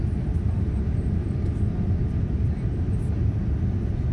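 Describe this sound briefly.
Steady low cabin rumble inside a Boeing 787-9 airliner on its descent: engine and airflow noise heard from a window seat, even in level with no changes.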